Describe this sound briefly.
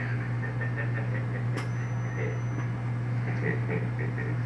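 Television sound heard across a small room: faint, indistinct dialogue from the TV's speaker over a steady low hum.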